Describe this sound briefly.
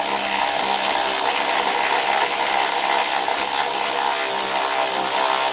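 Power ratchet spinning a suspension bolt.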